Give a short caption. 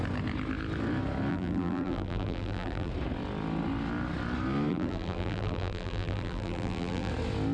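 Sport ATV engines revving hard, the pitch rising and dropping several times as the throttle is worked and gears change, over heavy wind rush on the microphone.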